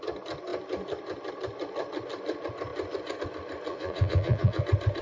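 Domestic electric sewing machine stitching at a steady speed through layers of fabric and elastic in a waistband casing, a fast even run of needle strokes. In the last second or so the strokes knock louder and heavier as the needle goes through the bulkiest end of the casing.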